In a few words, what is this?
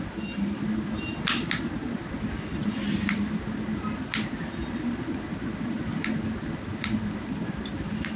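remote control buttons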